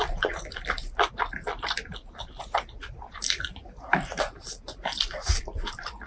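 Close-miked chewing and mouth sounds of someone eating beef tripe curry with rice: a run of irregular wet smacks and clicks.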